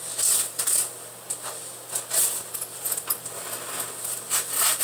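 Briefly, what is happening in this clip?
Scattered light clicks, taps and rustles of small items and packaging being handled on a table.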